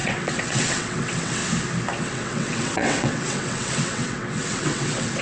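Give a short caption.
A stainless steel bowl pressing and scraping soaked bulgur wheat in a plastic strainer, with a quick run of clicks and scrapes, to squeeze out the excess water.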